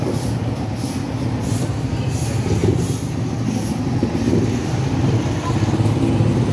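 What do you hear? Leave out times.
Steady low rumble of background noise.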